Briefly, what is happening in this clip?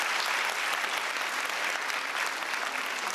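A large audience applauding, steady clapping from many hands.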